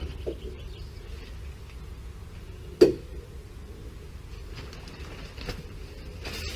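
A roll of plastic breather membrane being handled, with one sharp knock about two and a half seconds in and the membrane rustling and crinkling near the end.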